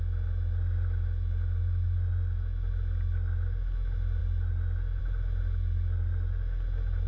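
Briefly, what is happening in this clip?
Off-road trial vehicle's engine, heard from inside the cockpit, running steadily.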